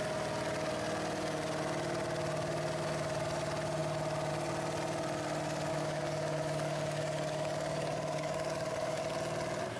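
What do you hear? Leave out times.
Massey Ferguson 1150's Perkins V8 diesel running hard at a steady pitch, pulling a weight-transfer sled.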